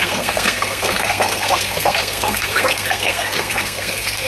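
Koi crowding at a pond's surface, splashing: a busy, irregular patter of many small splashes over a wash of water, with a low steady hum underneath.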